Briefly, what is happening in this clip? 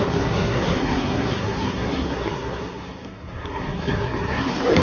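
Shallow stream water running with a steady rushing sound, with a few faint high bird chirps over it.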